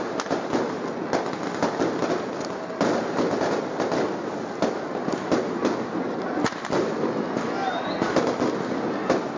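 Aerial fireworks going off overhead: a dense, irregular run of sharp bangs and crackles, one after another, with no let-up.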